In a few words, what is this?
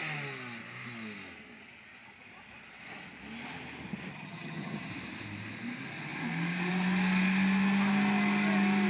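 car engine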